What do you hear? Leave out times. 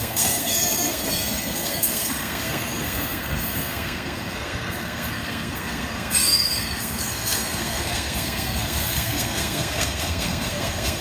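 Florida East Coast intermodal freight cars rolling past at a grade crossing: a steady rumble of steel wheels on rail, with short high-pitched wheel squeals coming and going.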